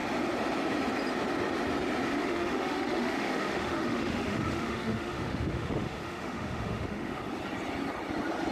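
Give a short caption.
Container freight wagons rolling past on the rails.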